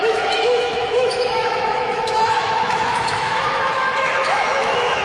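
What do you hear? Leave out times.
A basketball dribbled and bouncing on a hardwood court, echoing in a large hall, with players' and coaches' voices calling out during play.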